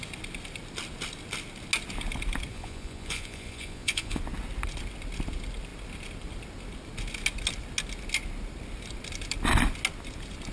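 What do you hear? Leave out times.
Rattling and small clicks of handled airsoft gear and rifle as a player shifts behind a wooden fence.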